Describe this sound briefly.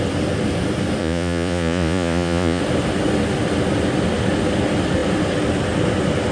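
Steady rushing drone of air conditioning, with a few faint steady hum tones under it.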